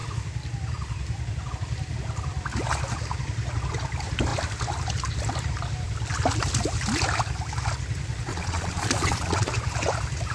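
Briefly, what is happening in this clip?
Hands groping and sloshing through shallow muddy water and mud, with many short sharp splashes and feet wading.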